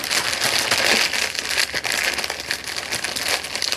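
Gift-wrapping paper crinkling and rustling as it is handled and folded around a present: a dense, continuous run of small crackles.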